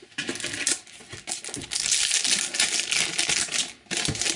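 Foil wrapper of a Panini Adrenalyn XL trading-card booster pack being crinkled and torn open by hand. The crackling is loudest in the middle.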